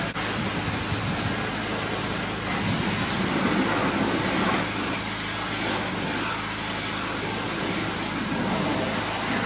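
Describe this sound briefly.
Pressure washer running steadily, with the hiss of its water jet spraying a car's body and wheels, swelling and fading as the wand moves.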